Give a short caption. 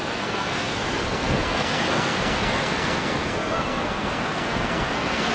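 Whitewater rapids rushing around an inflatable raft, a dense steady wash of water, with wind buffeting the microphone.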